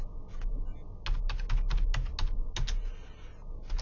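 Typing on a computer keyboard: an irregular run of about a dozen keystrokes while a name is typed in.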